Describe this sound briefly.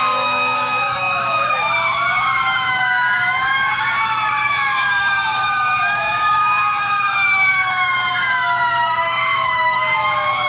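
Several fire-engine sirens sounding at once, their wailing pitches rising and falling out of step and overlapping, over a steady low engine hum.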